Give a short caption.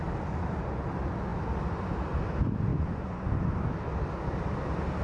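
Jet engines of an Airbus A330-300 (Rolls-Royce Trent 700s) on final approach at low approach thrust, heard as a steady roar.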